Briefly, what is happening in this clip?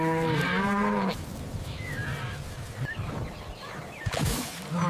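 Cattle mooing.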